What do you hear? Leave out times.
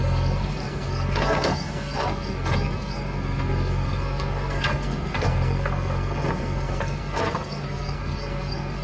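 JCB 3DX backhoe loader's diesel engine running steadily and rising in level now and then as the backhoe digs, with scattered knocks and clanks from the bucket and soil.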